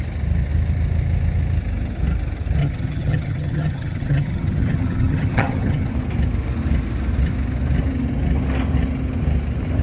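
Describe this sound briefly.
Caterpillar hydraulic excavator's diesel engine working steadily while it digs.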